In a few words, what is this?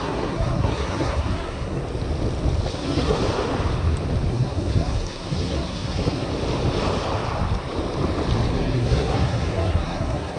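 surf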